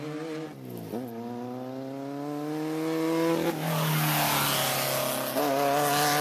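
Desert race buggy's engine revving hard as it accelerates down a dirt road and passes close by. The pitch climbs, dips briefly at a gear change about half a second in and climbs again. It is loudest with a rushing hiss as the buggy goes by about three and a half seconds in, and the pitch drops near the end as it pulls away.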